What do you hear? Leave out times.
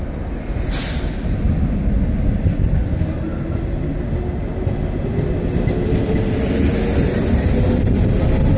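JR 115-series electric multiple unit pulling away from a station. Its traction motors give a whine that rises in pitch as it accelerates past, over a steady rumble of wheels on rail.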